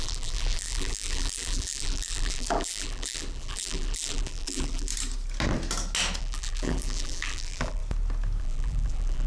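Irregular metallic clicks and clinks of a ratchet and the oil drain bolt as the bolt is unscrewed from a Kawasaki KX450F's engine for an oil change. The clicking dies down near the end as the oil starts to drain.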